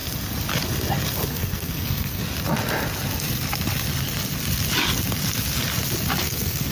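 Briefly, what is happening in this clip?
Open wood fire crackling, with many short sharp pops, under chicken pieces grilling on a wire mesh, and a steady sizzle from the meat.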